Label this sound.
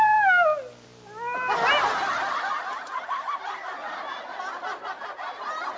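sound effect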